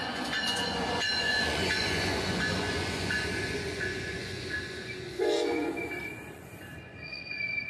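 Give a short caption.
Amtrak Siemens Charger diesel locomotive sounding its horn for the crossing.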